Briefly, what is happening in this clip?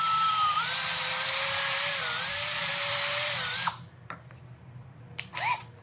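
Electric drill motor whining up to speed in two short bursts.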